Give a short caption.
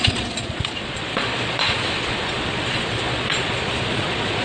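A machete blade striking and trimming a freshly peeled strip of sal bark.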